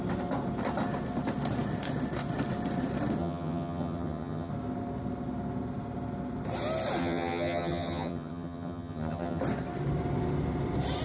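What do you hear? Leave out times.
Excavator diesel engine running steadily while a Kesla 16RH-II processor head works a tree stem.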